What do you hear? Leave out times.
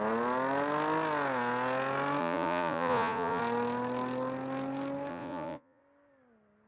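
Jaguar F-Type sports car engine accelerating hard, its note climbing through the gears.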